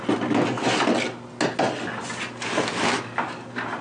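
Black metal wire baskets being shifted and set down on painted wooden fence pickets: a run of light knocks and clicks of wire on wood, with short scrapes between them.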